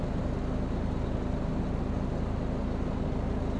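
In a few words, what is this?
engine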